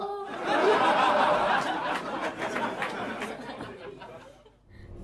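Several people laughing together in a room, loudest about a second in and dying away over the next few seconds. A low steady rumble starts just before the end.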